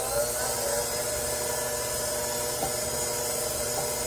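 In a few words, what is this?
stand mixer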